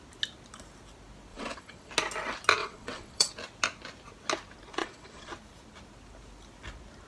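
Eating at the table: a metal spoon and chopsticks clicking lightly against a ceramic soup bowl, about a dozen scattered clicks with short eating noises between them, busiest a second or two in.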